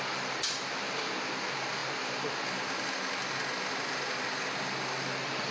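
Electric motor of a semi-automatic aluminium-cap vial crimping machine running with a steady hum, with one sharp click a little under half a second in.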